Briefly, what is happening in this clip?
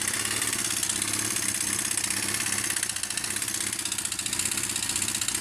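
Honda CBR 450SR's air-cooled single-cylinder four-stroke engine running steadily with an abnormal mechanical noise.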